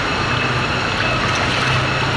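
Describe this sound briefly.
A steady background rumble with light splashing and sloshing of water as long-tailed macaques wade and jump in a shallow puddle.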